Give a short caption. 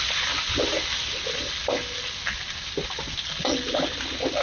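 Ground chilli-and-spice paste sizzling in hot oil in a wok.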